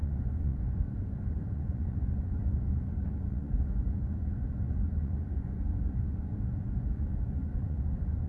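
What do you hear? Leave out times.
Steady low rumble and constant hum of a container ship under way at sea.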